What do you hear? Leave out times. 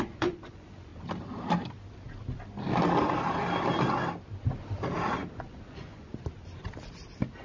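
Hornby Railroad+ Class 47 model locomotive running along the track.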